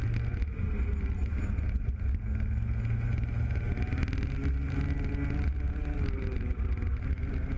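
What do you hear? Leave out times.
Rotax Junior Max 125 cc two-stroke single-cylinder kart engine heard from onboard at race pace.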